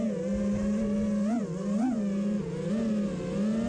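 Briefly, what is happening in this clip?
FPV drone's brushless motors and propellers, a loud buzzing whine whose pitch jumps up and falls back again and again as the throttle is punched and released.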